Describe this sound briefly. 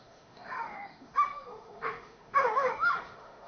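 Dog barking in irregular bursts, about six barks with uneven gaps between them.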